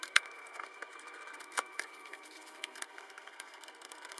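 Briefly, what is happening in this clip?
Scattered small metallic clicks and ticks from a T-handle Torx driver backing out the T27 windshield bolts on a motorcycle fairing. A steady background hum runs under them.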